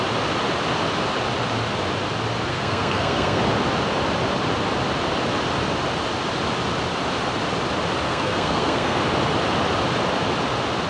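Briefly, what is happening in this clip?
Sea surf washing onto a flat sandy beach.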